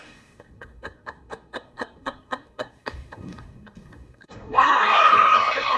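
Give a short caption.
A person laughing in quick, evenly spaced bursts.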